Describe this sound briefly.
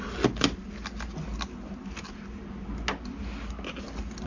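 Cardboard box being opened and handled, its flaps sliding and rustling.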